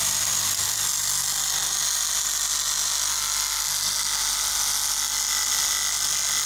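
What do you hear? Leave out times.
KM electric straight-knife cloth cutting machine running steadily, its upright reciprocating blade cutting through a thick stack of fabric layers.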